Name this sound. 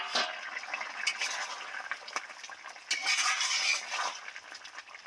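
cooking pot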